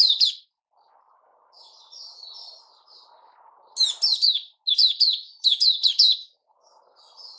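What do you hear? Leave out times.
A caged white-eye chirping and singing in short bursts of rapid, high notes.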